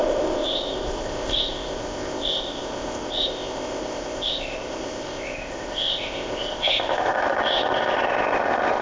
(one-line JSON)
{"title": "Aukštaitija National Park, Lithuania, on a bridge", "date": "2012-05-26 18:20:00", "description": "a wooden bridge in the forest...the natural soundscape is disturbed by cars", "latitude": "55.46", "longitude": "25.96", "altitude": "159", "timezone": "Europe/Vilnius"}